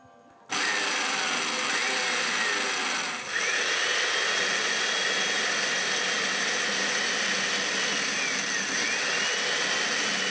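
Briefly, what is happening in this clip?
Electric chain mortiser running and plunging its cutter chain into an oak beam to cut a mortise, its whine sagging and recovering in pitch as the chain bites.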